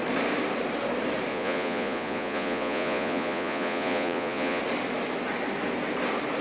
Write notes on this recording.
Spring in Berlin. Tascam DR-05.